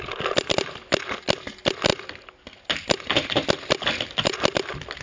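Paintball markers firing, sharp shots coming in irregular quick strings of two to four a second, with a short pause about halfway through.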